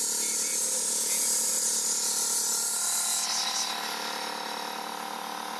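Air compressor running steadily, a hum with a hiss over it, supplying air through the spark plug hole to hold the valves shut while the valve springs are compressed.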